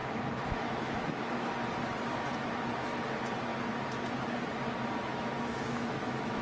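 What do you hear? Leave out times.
Steady machinery drone heard aboard a Hurtigruten coastal ship: an even low hum with a fainter steady higher tone, broken only by a couple of faint clicks.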